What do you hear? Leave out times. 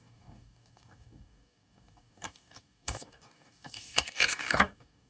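A few light clicks of a plastic Blu-ray case being handled.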